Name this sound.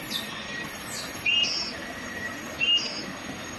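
bird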